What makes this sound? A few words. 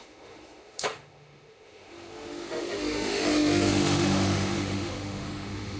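vehicle engine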